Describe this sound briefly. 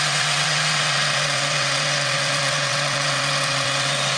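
Dodge Caliber SRT-4's turbocharged 2.4-litre four-cylinder held at high revs during a burnout, the front tyres spinning and squealing on the asphalt.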